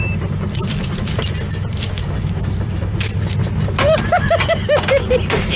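Light clinking and rattling of a metal crane hook and plastic toy vehicles being handled, over a steady low hum. Partway through comes a quick run of about eight short squeaky chirps.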